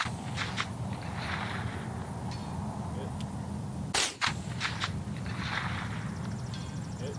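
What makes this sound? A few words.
rifle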